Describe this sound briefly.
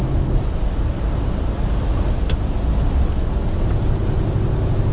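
Scania R450 lorry's 13-litre inline-six diesel running steadily under way.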